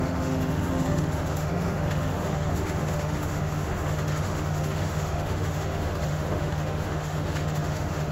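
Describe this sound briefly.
Steady background noise: an even hiss with a low, constant hum beneath it, unchanging throughout.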